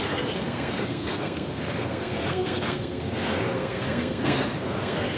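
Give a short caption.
Dry sand-and-dirt lumps crushed by hand and sifting through the fingers onto dry sand: a steady gritty rustle.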